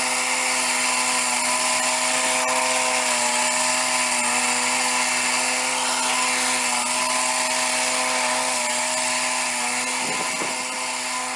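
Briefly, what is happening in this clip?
Swing-blade portable sawmill's 13-horsepower motor running at steady speed, driving its circular blade through shallow skim cuts across the top of a log.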